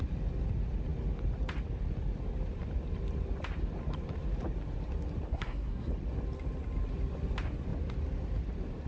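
Steady low road rumble of a car driving at speed, heard from inside the cabin, with a short sharp click about every two seconds.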